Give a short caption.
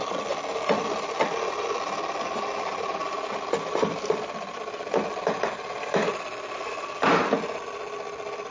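Clockwork movement of an early-1900s Japanese fly trap running with a steady whir that turns its wooden rollers. Scattered sharp knocks and clicks sound over it.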